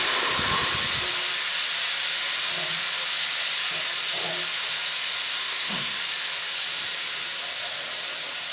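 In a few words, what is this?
hiss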